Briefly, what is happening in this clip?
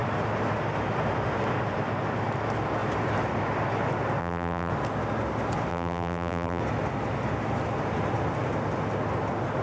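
A steady engine drone, running evenly without a break.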